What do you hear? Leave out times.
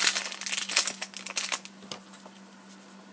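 Foil hockey card pack wrappers crinkling and crackling as the packs are handled.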